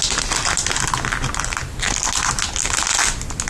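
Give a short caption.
Foil Pokémon booster pack wrapper crinkling and tearing as it is pulled open by hand, in irregular bursts of crackling.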